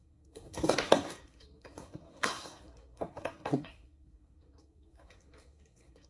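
A plastic gallon water jug handled and opened, with several sharp crackles and clicks of the plastic in the first half. Faint gulps of water follow as it is drunk from near the end.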